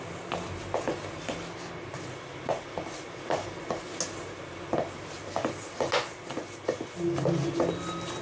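A spoon scraping and clicking against a mixing bowl as ground chicken paste is stirred together with flour, in irregular strokes about once or twice a second, over a low steady hum.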